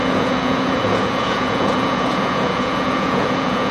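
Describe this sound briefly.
Steady running noise inside the cabin of a JR West 681-series limited express train, the rumble of wheels on rails while the train is moving.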